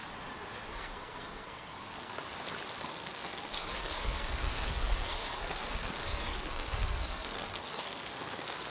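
Shrimp sizzling and bubbling in butter sauce in a wok: a steady hiss with fine crackles. A bird chirps about six times in the middle.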